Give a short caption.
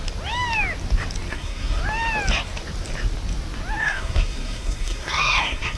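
Newborn kitten mewing.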